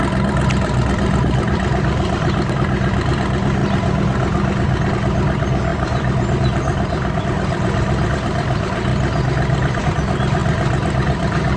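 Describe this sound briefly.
Boat engines running with a steady low drone.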